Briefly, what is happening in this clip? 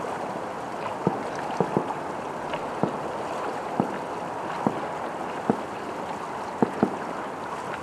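Distant firework shells bursting.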